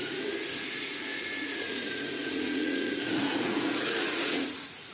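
A power tool running steadily with a noisy whir and a thin high whine, growing louder for a moment about four seconds in; near the end a high whine falls in pitch.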